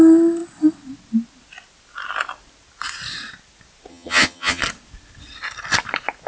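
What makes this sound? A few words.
humming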